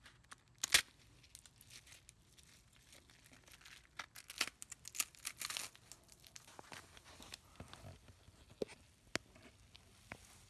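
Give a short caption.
Faced insulation and wax comb being torn and pulled down by hand.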